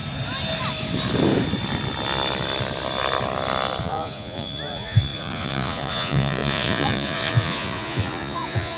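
Mikado 690 radio-controlled helicopter flying: a steady high whine from its drive, with the rotor sound swelling as it comes nearer toward the end, and short low thumps throughout.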